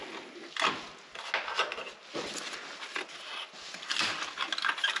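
Hands undoing the latches and working the cover off a Spra-Coupe 7660 sprayer's engine air filter housing: a string of sharp clicks and knocks with rubbing between them, the loudest knock about four seconds in.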